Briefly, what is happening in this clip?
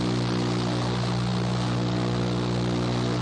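Vertical indoor skydiving wind tunnel running: a steady rush of air from its fans.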